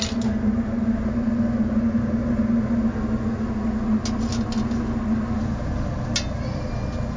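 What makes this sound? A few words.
machine hum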